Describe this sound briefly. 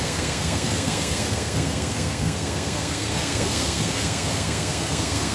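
Steady low rumble of a river paddle steamer's machinery, heard from the deck, with wind noise on the microphone. The ship's horn is not sounding.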